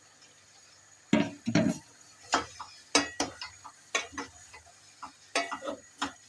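Wooden spoon knocking and scraping against a stainless steel pot while sliced mushrooms are stirred in it: a string of irregular knocks starting about one and a half seconds in.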